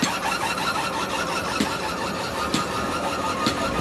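Loaded belt conveyor running over its steel idler rollers: a steady mechanical rumble and whine with a short sharp click about once a second.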